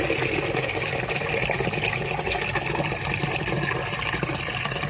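Water pouring steadily from a float fill valve's outlet into a plastic jug, splashing over into the water in the tank below. The valve is flowing fully open, at about 13 litres per minute.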